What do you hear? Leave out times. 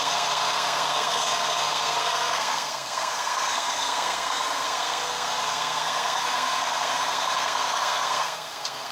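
Semi truck's diesel engine running as the truck rolls slowly, heard from inside the cab.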